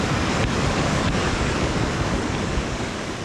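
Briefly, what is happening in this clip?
Shallow breaking surf rushing and foaming, with wind buffeting the microphone; the wash swells and eases as waves come and go.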